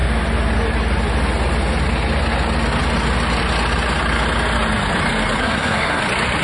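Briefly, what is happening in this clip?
Fire engine's diesel engine idling, a steady low hum over general street noise.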